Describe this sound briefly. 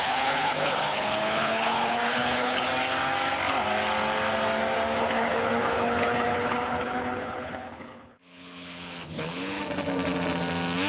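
Turbocharged 13B rotary engine of a Mazda RX3 drag car at full throttle on two passes: the pitch climbs through each gear and drops back at each shift, fading as the car pulls away.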